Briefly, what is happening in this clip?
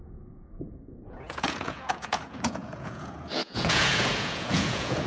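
Raw skateboard sound: several sharp clacks of the board popping and landing, and wheels rolling on concrete.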